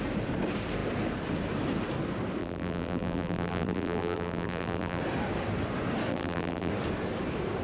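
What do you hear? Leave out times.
Diesel freight locomotives passing close by with their engines running.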